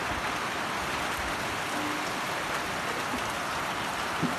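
Heavy rain falling steadily onto puddled ground and foliage, an even continuous hiss.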